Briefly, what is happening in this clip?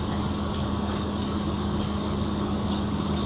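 Steady, loud machinery hum with a strong low droning tone, running unchanged throughout.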